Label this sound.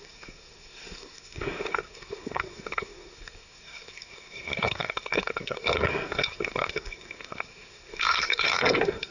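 water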